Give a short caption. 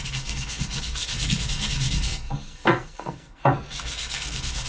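Hand sanding of a small wooden block with sandpaper: runs of rubbing strokes with short pauses.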